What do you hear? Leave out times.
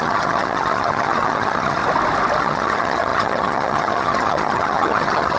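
Small creek flowing steadily, water spilling over a low rock ledge into a shallow pool with a constant gurgling rush.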